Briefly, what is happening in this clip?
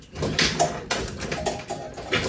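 A kitchen faucet's hoses being fed down through the mounting hole of a stainless steel sink: irregular scraping, rubbing and light knocks.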